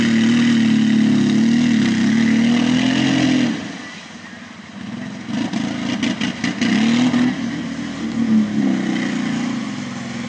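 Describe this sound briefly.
Prowler side-by-side's engine revving hard under load as it pushes through creek water.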